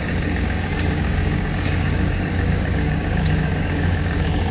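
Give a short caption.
Diesel engine of a D60 bulldozer running steadily.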